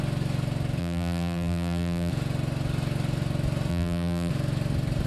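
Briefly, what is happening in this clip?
Small wooden river boat's motor running steadily at cruising speed, a constant even drone.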